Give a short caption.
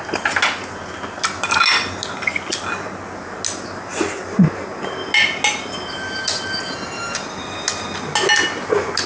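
Close-up eating sounds: chewing and mouth noises, with scattered clinks of chopsticks and a metal spoon against glass bowls.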